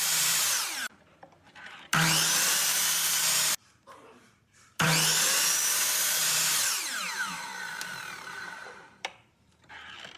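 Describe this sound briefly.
A table saw runs through a cut on a crosscut sled.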